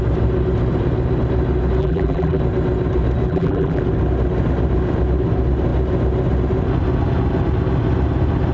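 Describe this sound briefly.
An engine running steadily at a constant speed.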